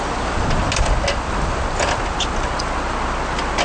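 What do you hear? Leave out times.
A folding slatted camp table and other camp gear being packed away: about ten scattered wooden and metal clacks and knocks as the table is folded and handled, with a steady wind rumble underneath.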